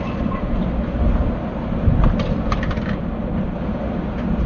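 Scattered light clinks and knocks from tools and metal being handled during dock construction work, a cluster of them about halfway through and another near the end, over a steady low rumble.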